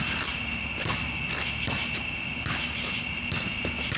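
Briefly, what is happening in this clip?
A basketball being dribbled on a hard outdoor court.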